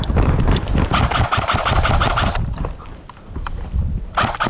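Airsoft electric gun firing on full auto: a rapid, even string of shots for about a second and a half, then a shorter burst near the end.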